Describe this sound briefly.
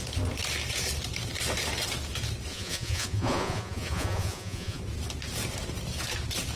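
Paper banknotes being counted by hand: an irregular, continuous run of crisp flicks and crinkles as bills are thumbed off a thick stack.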